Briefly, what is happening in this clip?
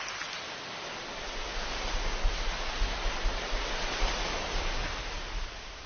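Rushing, splashing water and the patter of leaping small fish as a humpback whale lunges up through the school mouth-open.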